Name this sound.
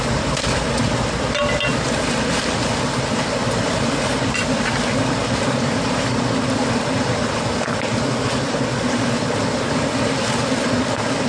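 stream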